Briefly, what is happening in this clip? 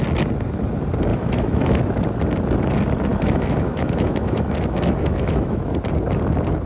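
Harley-Davidson Road King's V-twin engine running as the motorcycle rides along, mixed with wind rushing over the microphone.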